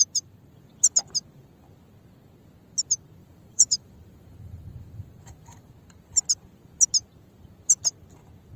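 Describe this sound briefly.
Grey-headed goldfinch calling.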